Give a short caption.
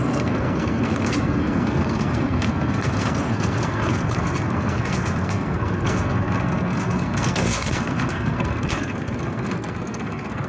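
Shopping cart escalator carrying a red plastic-and-metal shopping cart: a steady mechanical rumble and rattle with a low hum.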